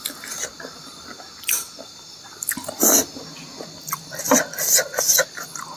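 Close-miked mouth sounds from someone eating: scattered smacks and chewing clicks, with one louder sharp smack about halfway through.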